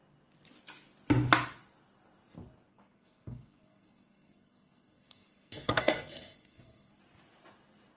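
A metal fork scraping and knocking against a glass mixing bowl while milk is mixed into flour for dough. The sound comes in a few short clatters, the loudest about a second in and another cluster about five and a half seconds in.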